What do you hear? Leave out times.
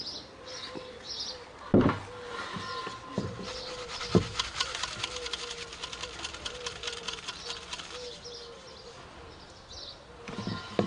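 Flour being sifted through a round metal sieve into an enamel basin.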